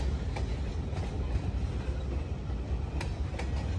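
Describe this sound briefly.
Freight train of boxcars and covered hopper cars rolling past: a steady heavy rumble with wheels clicking over rail joints.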